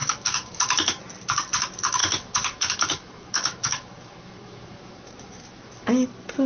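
Typing on a computer keyboard: a quick run of keystrokes for about four seconds, then a few scattered taps.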